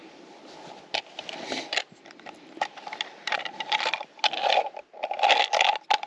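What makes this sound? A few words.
handling noise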